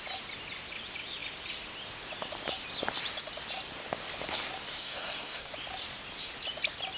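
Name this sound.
fieldfare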